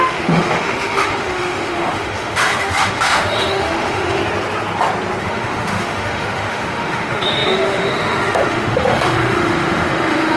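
Oil sizzling steadily in a large wok during deep-frying, with a few sharp clanks of a perforated metal skimmer against the pan, over street traffic and voices.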